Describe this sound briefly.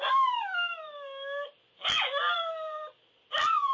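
Pembroke Welsh Corgi howling.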